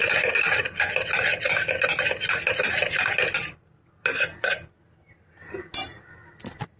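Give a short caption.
A utensil stirring fast against a dish.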